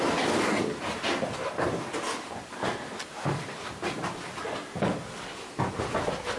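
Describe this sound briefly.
Irregular scuffing footsteps and knocks on stone in a narrow passage.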